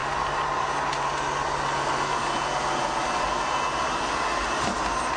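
Tsukamoto AIM-RC03 mini robot vacuum cleaner running: its motors give an even whir with a steady low hum underneath, and a couple of faint ticks as it travels.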